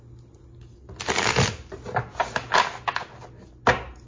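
A tarot deck shuffled by hand: a quick run of papery card flicks for about two seconds, then one sharp tap as the deck is squared against a wooden table near the end.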